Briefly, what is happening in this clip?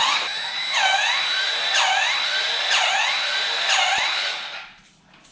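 Cordless battery grease gun running.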